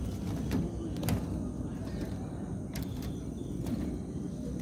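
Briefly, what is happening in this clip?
Footsteps on a steel rebar mesh: scattered light clicks over a steady low noise.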